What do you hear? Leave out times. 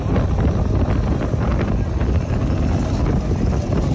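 Go-kart engine running as the kart drives around the track, with wind rushing on the microphone.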